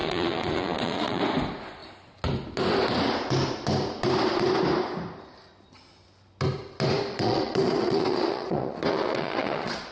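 Drywall hammer driving nails through drywall into the framing: quick runs of sharp blows, about four a second, with three runs broken by short pauses.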